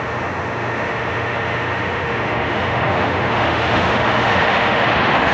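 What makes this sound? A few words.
diesel locomotive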